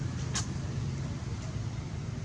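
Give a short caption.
Steady low background rumble.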